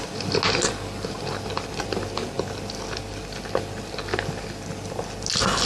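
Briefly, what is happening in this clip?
Close-up chewing and biting of a grilled chicken leg, in irregular clusters of short clicks and crunches with quiet pauses between them.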